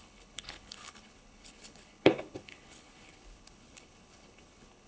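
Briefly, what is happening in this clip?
Gloved hands handling a glue bottle and small 3D-printed plastic parts on a paper towel: faint rustles and light clicks.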